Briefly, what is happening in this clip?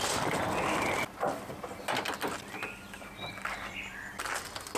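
Plastic tarpaulin rustling and crackling in irregular bursts as it is pulled and tucked over a van's roof, with birds chirping faintly.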